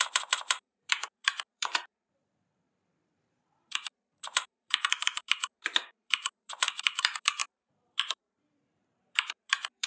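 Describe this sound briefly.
Typing on a computer keyboard: quick bursts of keystrokes separated by short pauses.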